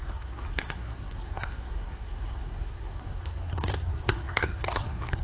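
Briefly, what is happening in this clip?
Corgi crunching and chewing crisp fried sweet potato chips: irregular sharp crunches in small clusters, over a low steady hum.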